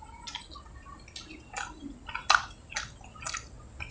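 Soft, wet eating sounds: fingers squishing curry-soaked parotta and chewing, heard as a scatter of short smacks and clicks that come more often in the second half.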